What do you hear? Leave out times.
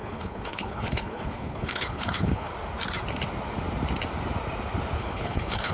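A steady low outdoor rumble with eight short, sharp clicks at uneven intervals.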